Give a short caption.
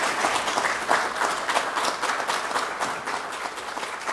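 Audience applauding.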